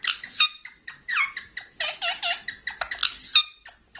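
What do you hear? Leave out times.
Indian ringneck parakeet chattering: a steady run of short high squeaks and chirps, with a couple of wavering, warbling calls mixed in.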